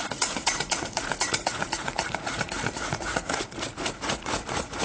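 Wire balloon whisk beating condensed milk and vanilla in a stainless steel bowl by hand, the wires clicking against the metal in a fast, even rhythm of several strokes a second.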